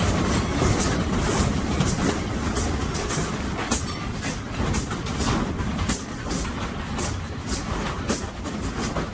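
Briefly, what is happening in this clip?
Office furniture and fittings rattling and banging without pause as the building shakes in a strong earthquake.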